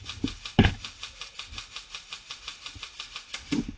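Airsoft gun firing a long, steady string of rapid shots, about seven a second, with a louder knock about a second in and again near the end.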